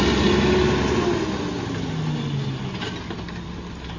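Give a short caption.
Mack LE rear-loader garbage truck's diesel engine revving down.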